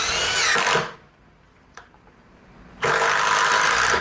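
Ryobi Kyocera BID10XR cordless impact driver driving a screw into hard wood in two bursts of about a second each, about two seconds apart. The first burst drops in pitch toward its end as the screw bites.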